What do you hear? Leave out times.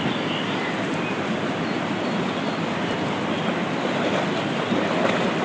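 Steady rush of a shallow river running over stones, with a few short bird chirps.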